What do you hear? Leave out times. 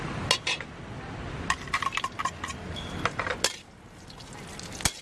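Metal ladle scraping and clinking against a steel wok as chunks of pork belly sizzle in hot oil, with many sharp knocks of the ladle on the pan.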